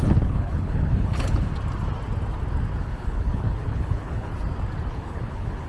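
Low rumble of wind buffeting the microphone outdoors, slowly easing off, with two short clicks: one just after the start and one about a second in.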